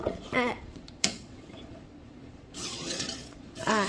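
Sharp plastic click as the Smart Cutebot robot car is switched on and handled, then a short whir from its small wheel motors about three seconds in.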